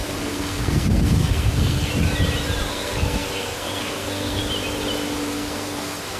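Woodland ambience with faint birds chirping. A low muffled rumble of buffeting on the microphone rises about half a second in and fades out over the next two or three seconds.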